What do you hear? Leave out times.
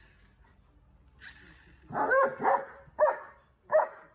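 German Shepherd barking in play.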